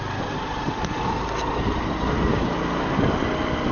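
Motor scooter riding along at low speed: its small engine running steadily under a low rumble of road and wind noise.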